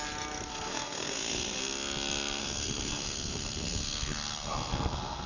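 Super Tigre 25cc glow engine of a model biplane running in flight, a steady propeller drone whose pitch drops about one and a half seconds in and then holds level. Wind rumbles on the microphone underneath.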